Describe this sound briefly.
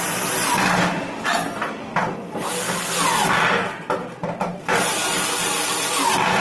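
Cordless drill working at a steel door hinge plate, its motor running in several bursts that stop and restart.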